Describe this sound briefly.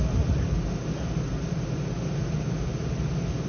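Steady low rumble of city street background noise, without distinct events.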